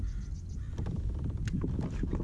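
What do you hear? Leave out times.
Wind buffeting the microphone over water lapping against a kayak hull, with a few short clusters of clicks and splashes.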